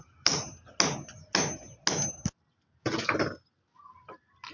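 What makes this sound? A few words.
impacts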